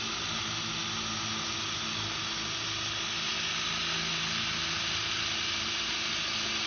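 Power drill running steadily, boring a hole for a lag bolt into a wooden 4x4 deck post.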